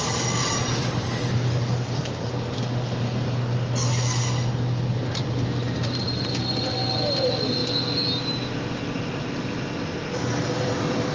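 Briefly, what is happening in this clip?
Trenitalia Pop (Alstom Coradia Stream ETR 104) electric multiple unit moving slowly along the platform, with a steady low electric hum.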